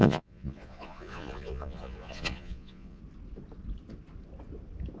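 A short loud burst right at the start cuts off suddenly. Then comes quiet water lapping against a plastic kayak hull, with light wind on the microphone and scattered small clicks and knocks.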